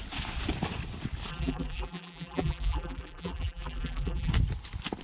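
Hooves of two heavy draft horses walking on a dirt path: an irregular clip-clop of many overlapping steps.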